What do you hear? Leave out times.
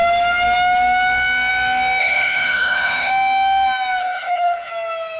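Outdoor tornado warning siren sounding a warning.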